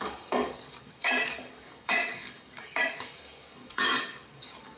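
A flat spatula stirring thick masala gravy in an aluminium pot, scraping against the pot's sides and bottom in about six strokes roughly once a second, the loudest about four seconds in.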